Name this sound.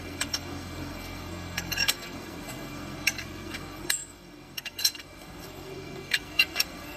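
wrench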